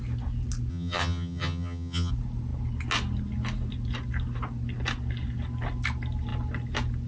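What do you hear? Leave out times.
A person chewing food, with scattered small wet clicks and smacks of the mouth, over a steady low hum.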